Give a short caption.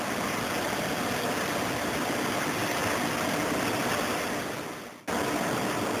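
Simco SEG-1000 spring end grinding machine running: a steady, loud rush of grinding and coolant spray with a faint hum.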